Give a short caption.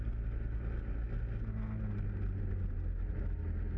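A Caterham Roadsport race car's Ford Sigma four-cylinder engine running hard, heard from on board in the open cockpit. Its pitch climbs through the gears and drops away several times as the driver shifts and brakes for corners.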